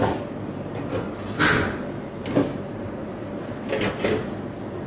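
A few short knocks and rubbing noises from plastic electric-fan parts being handled and cleaned, the loudest a brief rushing scrape about one and a half seconds in.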